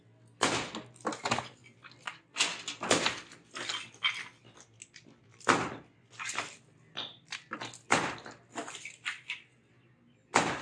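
Hand hammers striking and breaking a reinforced concrete slab: irregular sharp knocks, roughly one or two a second, as chunks of concrete are broken away from the rebar.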